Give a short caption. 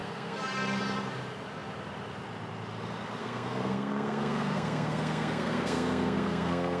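Heavy truck diesel engines running as trucks drive past one after another.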